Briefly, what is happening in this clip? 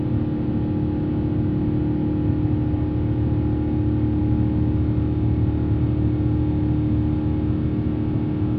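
Rolls-Royce Trent XWB turbofan engines of an Airbus A350-900 heard from inside the cabin during the climb after takeoff: a steady drone with a strong constant hum over the rush of air.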